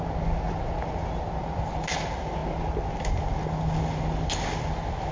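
Three sharp snaps or cracks, a second or so apart, the first the loudest, over a steady low hum of outdoor background noise.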